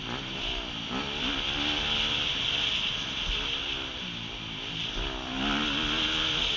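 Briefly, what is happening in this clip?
Dirt bike engine being ridden hard, revving up and dropping back again and again as the throttle is worked and gears change.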